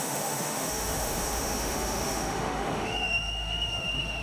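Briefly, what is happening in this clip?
Toronto subway train at a station platform.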